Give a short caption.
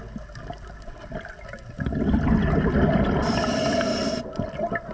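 Scuba diver breathing through an Atomic regulator underwater.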